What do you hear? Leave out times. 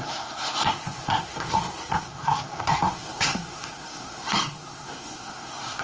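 Handling and reassembly of a Hatsan Gladius bullpup air rifle: a string of sharp clicks and knocks from its parts being fitted and set down.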